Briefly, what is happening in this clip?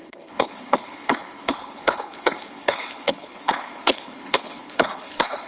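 Hatchet chopping and carving a log, a series of sharp wooden knocks. A few heavy blows come first.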